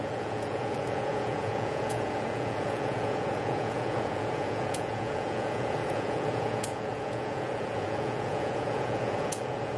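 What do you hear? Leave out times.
Steady rushing noise of gas stove burners running with chile peppers charring directly on the grates over the flames, with occasional sharp crackles.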